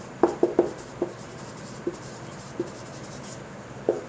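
Marker pen writing on a whiteboard: short scratchy strokes and taps, a quick cluster about half a second in and a few single strokes spread through the rest.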